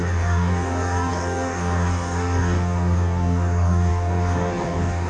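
Hangkai 3.5 hp outboard motor running steadily under way, a constant low hum with a buzzy edge.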